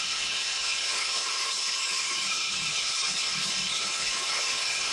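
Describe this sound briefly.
Walkera 4#1 radio-controlled model helicopter's electric motor and rotors whining steadily, the pitch wavering slightly.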